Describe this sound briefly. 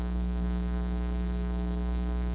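Loud, steady electrical mains hum: a low drone with an even, buzzing stack of overtones, holding at one level with no other sound over it.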